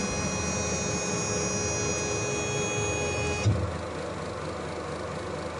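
Stepper motors of a small desktop CNC mill driving the table along the Y axis at a steady jog speed: a steady whine of several high tones that stops with a short knock about three and a half seconds in, over the lower hum of the running spindle.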